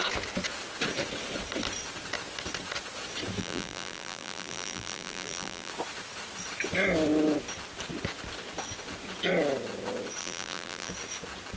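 Three-week-old Eurohound puppies wrestling in wood shavings: scuffling and clicking of paws and shavings in the first few seconds, then two short puppy growls, about two and a half seconds apart, in the second half.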